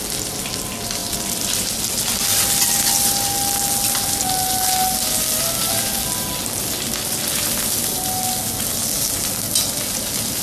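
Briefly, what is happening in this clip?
Thick block of Akita beef sizzling steadily on a hot teppanyaki steel griddle, its juices frying on the plate. A few sharp clicks of the metal spatula and fork on the griddle are heard.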